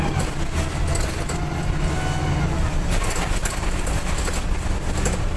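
Diesel engine of a VDL SB200 Wright Pulsar 2 single-deck bus running under way, heard from inside at the rear, with a whine that dips and then rises again about one and a half to two and a half seconds in. Short rattles sound about halfway through.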